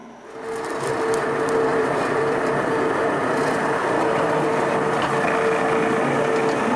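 Pilatusbahn electric rack railcar running, a steady whine from its drive held over a loud rumbling noise. The sound swells up about half a second in and then stays level.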